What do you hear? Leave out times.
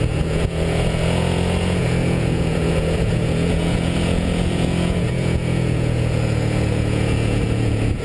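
Motorcycle engine heard from the rider's seat, its revs rising and falling repeatedly with a few brief drops in pitch, over a steady rush of wind.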